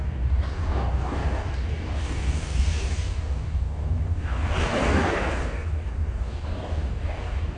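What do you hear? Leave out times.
Sea waves breaking on the shore.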